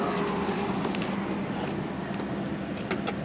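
Steady hum of a 2008 Cadillac Escalade ESV sitting with its engine running at idle and its climate fan on. A couple of light clicks come about a second in and again near the end.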